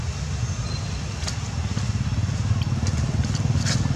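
A motorcycle engine running nearby, its low pulsing rumble growing louder over the second half. A few short clicks sound over it.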